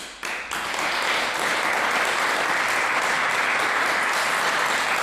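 Audience applauding, breaking out suddenly just after the start and holding steady.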